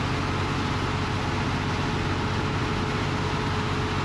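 Shacman dump truck's diesel engine running steadily, with a steady whining tone over its low note.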